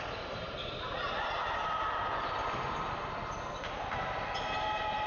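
Court sound of an indoor volleyball match in a large reverberant hall: a ball being struck a couple of times about four seconds in, with thin high squeaks and calls from the court over the hall's echoing hum.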